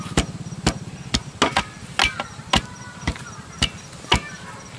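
A bamboo pole jabbed repeatedly into packed soil at the foot of a bamboo post, tamping it in. It gives sharp knocks about twice a second that stop about four and a half seconds in.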